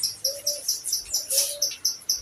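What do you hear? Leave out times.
Backyard birdsong.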